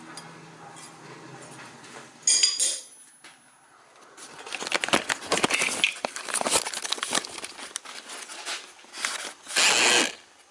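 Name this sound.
angle grinder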